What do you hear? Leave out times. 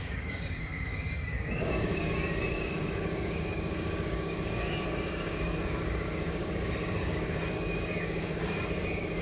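A drum spray-painting conveyor line running with a steady mechanical rumble.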